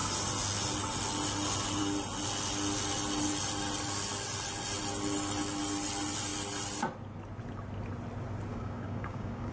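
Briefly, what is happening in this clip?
Ultrasonic cleaning bath running: a loud, steady high-pitched hiss from cavitation in the water, over a low hum and water circulated by a small pump.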